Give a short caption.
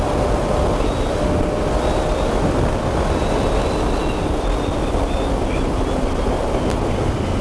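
Bajaj Pulsar RS200's single-cylinder engine running at cruising speed, heard from the rider's seat under a heavy rush of wind and road noise.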